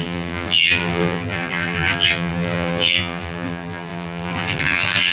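A flock of budgerigars calling: single short squawks every second or so, then a burst of rapid chattering about four and a half seconds in.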